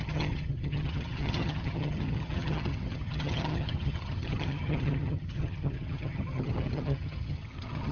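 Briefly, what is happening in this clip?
Wind rushing over the on-board camera microphone of a downhill mountain bike descending a dirt trail, with tyres crunching on dirt and the bike rattling and knocking over rough ground.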